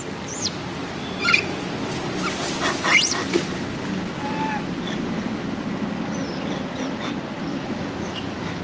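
Young macaque giving several short, high-pitched squealing cries that rise and fall in pitch, the loudest about one and a half and three seconds in, then fainter calls. A steady low background noise runs underneath.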